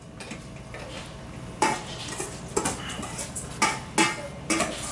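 A spoon stirring and scraping inside a jar, with about five sharp clinks against the jar from about two seconds in.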